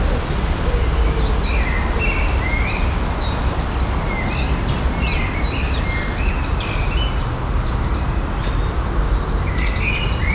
Düsseldorf, saarwerden street, garden - düsseldorf, saarwerden street, garden
inside a back house garden in the warm, mellow windy evening. a blackbird singing in the early spring.
soundmap nrw - social ambiences and topographic field recordings